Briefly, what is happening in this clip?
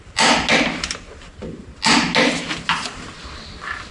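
Torque wrench clicking as connecting-rod cap bolts are pulled to their final torque of 75: three sharp double clicks, with lighter ticks of the wrench being handled between them.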